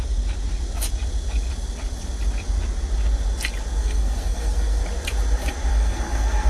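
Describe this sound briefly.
Steady low rumble of a truck's idling engine heard from inside the cab, with scattered light clicks of wooden chopsticks against a stainless steel food container and quiet chewing.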